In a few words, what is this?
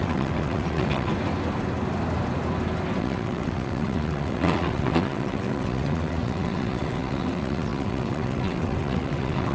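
engine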